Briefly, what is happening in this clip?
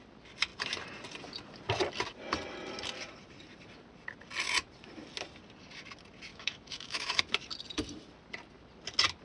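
Masking tape being pressed and rubbed down inside a plastic HO-scale model gondola and trimmed at the corners with a hobby knife: short, separate bursts of scratchy rubbing and scraping.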